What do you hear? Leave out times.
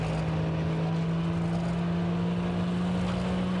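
Diesel pulling truck's engine at full effort against the pulling sled.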